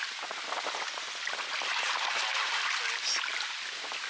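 Water splashing and dripping with many small sharp splashes as a freshly netted fish thrashes in a landing net at the side of a boat.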